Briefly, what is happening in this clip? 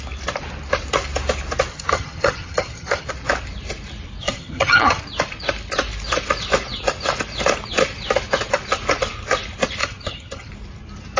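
Backyard chickens feeding: rapid, irregular tapping of beaks pecking at feed on the ground and feeder.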